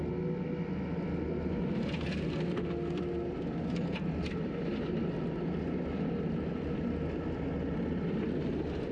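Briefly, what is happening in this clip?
Takeuchi TL250 compact track loader running hard with its hydraulic brush cutter attachment spinning, a loud steady drone as it mows dry grass and brush.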